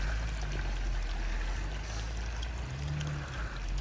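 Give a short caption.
Water pouring and trickling off a 4WD as it comes through a muddy water hole, over a low, steady engine rumble.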